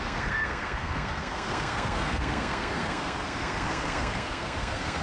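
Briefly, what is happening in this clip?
Mediterranean surf breaking and washing up a sandy beach at the water's edge, with wind buffeting the microphone as a low rumble.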